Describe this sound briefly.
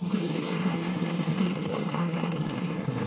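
Film soundtrack storm effect.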